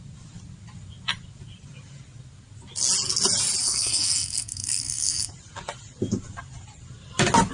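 Fabric marking pen drawn along a clear quilting ruler over cotton fabric: a scratchy hiss lasting about two and a half seconds, a few seconds in. A few sharp knocks near the end as the ruler is handled.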